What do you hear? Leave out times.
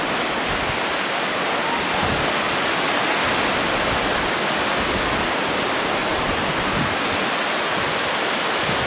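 Steady, even wash of sea surf on a sandy beach.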